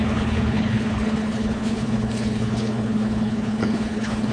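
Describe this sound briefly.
Steady low hum of an idling engine.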